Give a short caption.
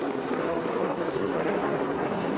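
Wind buffeting the microphone and water rushing past the hull of a large tour boat under way: a steady noise.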